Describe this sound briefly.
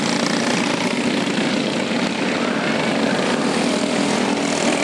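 Several go-kart engines running together on track, a steady drone made of a few close pitches that drift slightly against each other.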